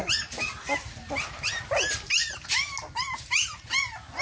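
Young puppies whining and yelping: short, high-pitched cries that rise and fall, about two or three a second.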